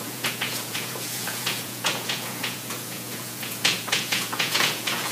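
Chalk writing on a chalkboard: faint, irregular taps and short scratches of the chalk, thicker about three to four seconds in.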